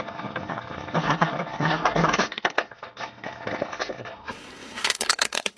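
Car tyre rolling over the broken pieces of a plastic toy cement mixer truck: dense crackling and snapping of plastic, with a run of loud sharp cracks about four and a half seconds in. A low steady hum comes in near the end.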